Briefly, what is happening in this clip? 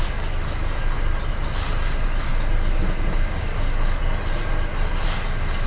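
Scania R420 truck's diesel engine running at low speed, a steady low drone heard inside the cab, with a few brief hissy noises on top.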